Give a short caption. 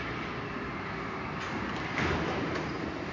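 Munich U-Bahn train running into the underground station and coming to a stop, a steady low rumble.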